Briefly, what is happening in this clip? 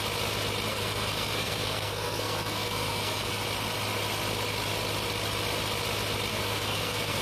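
Sonalika RX 50 tractor's diesel engine working hard in deep mud.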